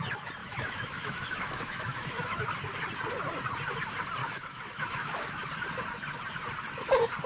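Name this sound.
chicken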